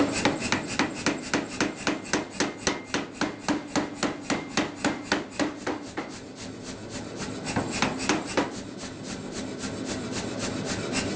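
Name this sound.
power hammer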